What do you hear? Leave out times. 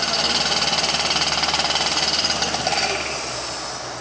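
A few sharp knocks.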